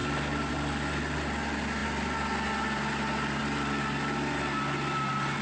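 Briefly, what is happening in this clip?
Kubota L3800 compact tractor's three-cylinder diesel engine running steadily as the tractor drives and works its loader.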